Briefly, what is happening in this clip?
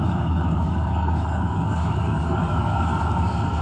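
Steady low rumble of running machinery, even and unbroken.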